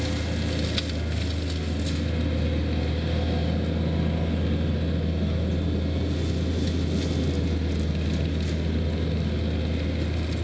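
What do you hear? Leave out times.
Takeuchi TL130 compact track loader's diesel engine running steadily under load while its hydraulic forestry mulcher drum spins. Crackling and splintering come and go as the mulcher chews through brush.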